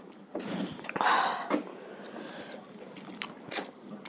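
Close-up eating sounds: short wet clicks and smacks from mouths and hands in rice and curry. A loud sniff through the nose comes a little over a second in.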